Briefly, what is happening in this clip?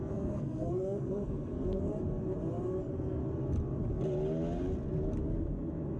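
Dirt bike and ATV engines revving repeatedly in short rising and falling bursts, heard from inside a car over its steady road rumble.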